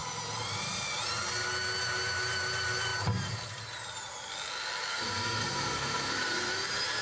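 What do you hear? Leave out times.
Electric drill with a hole saw cutting a hole through a fibreglass (FRP) water tank panel: the motor whines steadily, its pitch sagging and recovering as the saw bites.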